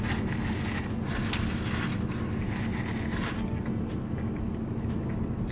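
A paper napkin rustles as it is rubbed over the mouth, stopping about three and a half seconds in, over a steady low hum inside a closed car. Faint chewing follows.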